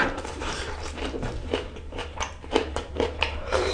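Close-miked wet chewing and mouth sounds of a person eating a mouthful of rice and cooked beef: irregular lip smacks and clicks, several a second, over a steady low hum.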